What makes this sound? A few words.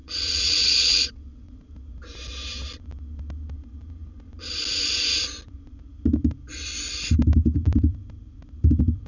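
barn owl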